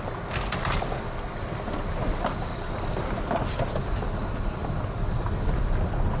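Crickets chirping steadily in one high-pitched drone, over a low rumble that grows toward the end, with a few scattered clicks, the sharpest about a second in.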